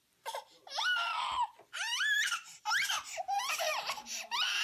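Toddler crying in a string of drawn-out, rising wails, the loudest beginning near the end.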